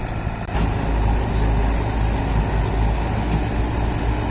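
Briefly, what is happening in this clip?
Diesel engines of JCB 3DX backhoe loaders running with a steady low rumble.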